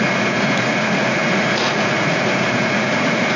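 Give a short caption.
Steady background hiss and hum, with a few short sharp clicks of a computer mouse.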